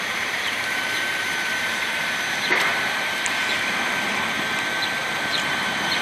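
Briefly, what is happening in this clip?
Steady motor-vehicle noise.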